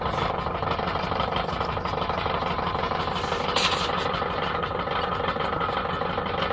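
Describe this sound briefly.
Repurposed refrigerator compressor running steadily with an even hum as it pumps air into its tank.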